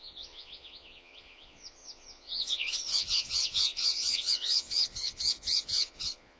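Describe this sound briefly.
Songbirds chirping and trilling.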